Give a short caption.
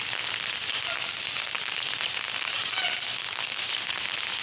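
Rain falling on standing water and wet ground: a steady hiss dense with small drop clicks.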